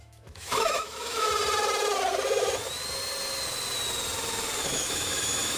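Cordless drill driving a hole saw through a van's wall panel. The drill starts about half a second in and grinds with a wavering pitch as the teeth bite, then settles into a steady high whine about two and a half seconds in, and stops suddenly near the end.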